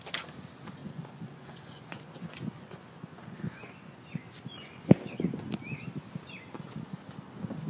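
Footsteps and phone-handling knocks while walking outdoors, with one sharp knock about five seconds in. A few short bird chirps come in the second half.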